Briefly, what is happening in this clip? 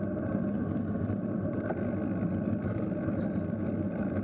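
Wind rumble and road noise on a camera riding along on a bicycle, with frequent faint clicks and rattles.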